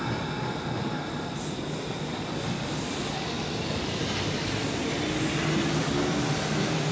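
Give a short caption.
Kintetsu 1000 series three-car electric train departing.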